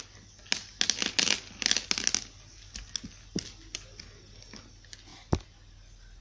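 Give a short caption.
Hands squishing and squeezing a brown slime packed with pearl beads: irregular sticky crackles and pops with short clicks.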